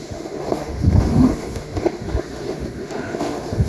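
Wind buffeting the microphone in irregular low rumbles and knocks.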